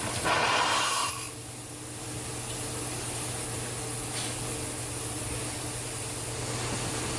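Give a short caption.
Steam and condensate hissing and spitting out of a Dunham No. 1 thermostatic steam trap's outlet, the hiss dipping briefly several times: the trap is not sealing and live steam is blowing through it.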